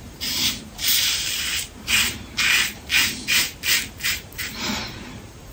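King C Gillette double-edge safety razor with a BIC Astor blade scraping through lathered stubble in about a dozen short, faint strokes, quicker in the middle. The blade gives a bright ringing, a very hard cut, by which the shaver judges how sharp the blade is.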